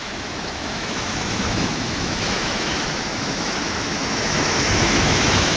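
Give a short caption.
Sea waves washing against shoreline rocks.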